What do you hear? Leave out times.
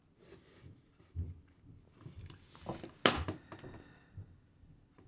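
Soft rustling and rubbing of yarn and crochet work being handled as a metal hook is worked through the stitches.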